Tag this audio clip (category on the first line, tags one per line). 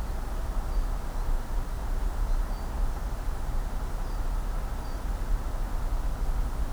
Soundscapes > Nature
soundscape
field-recording
nature
raspberry-pi
meadow
natural-soundscape
phenological-recording
alice-holt-forest